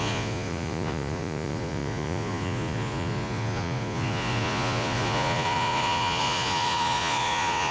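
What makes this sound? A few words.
hole saw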